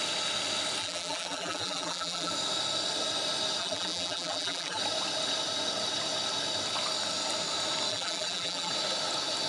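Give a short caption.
Water tap running at full flow and pouring into a small plastic model toilet, filling its bowl to test whether the trapway drains.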